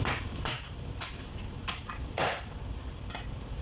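Meat cleaver chopping through a cooked crab's shell onto a wooden chopping board: about six sharp knocks at uneven intervals, the loudest about two and a half seconds in.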